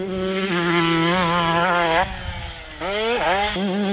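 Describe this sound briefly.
2022 Husqvarna TC125's 125 cc single-cylinder two-stroke engine revving hard around a motocross track at full throttle, its pitch climbing through each gear and dropping at the shifts and off the throttle, over and over.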